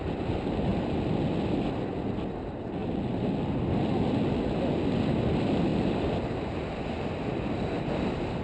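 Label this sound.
wind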